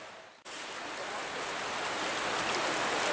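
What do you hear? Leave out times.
Steady rushing of a swollen, muddy river in flood.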